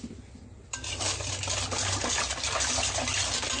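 Wire whisk stirring coconut milk and sugar in a stainless steel bowl, starting about a second in: a steady run of quick metal clicks and scrapes against the bowl as the sugar is stirred until it dissolves.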